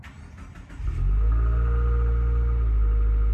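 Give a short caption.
2016 Subaru WRX's turbocharged 2.0-litre flat-four, on its stock exhaust, being started.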